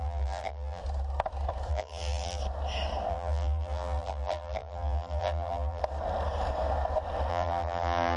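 Road bicycle rolling along asphalt, heard from a handlebar-mounted camera: a steady low wind rumble and tyre noise, with sharp clicks and rattles from the bike and mount over bumps in the road.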